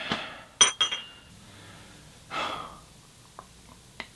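A ceramic espresso cup gives a sharp clink with a brief ringing about a second in. A short breath comes about halfway through, then a few faint small clicks.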